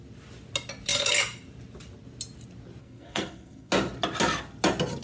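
A spoon stirring macaroni in a stainless steel pot, clinking and scraping against the metal. There are a couple of loud clanks about half a second in, then strokes about twice a second from about three seconds in.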